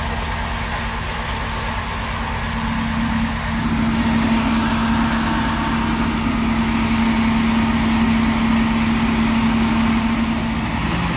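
Scrap truck's engine running to drive its hydraulic grab crane as the crane lifts a crushed car body into the bin. A steady engine hum grows louder about three seconds in and settles to a lower pitch near the end.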